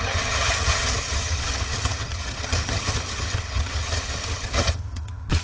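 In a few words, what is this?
firework fountain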